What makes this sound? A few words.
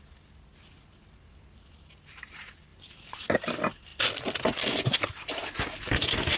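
sandpaper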